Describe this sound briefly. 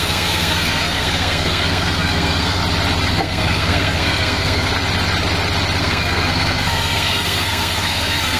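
Vertical band saw mill running steadily with a constant low hum while its blade cuts sengon wood into boards.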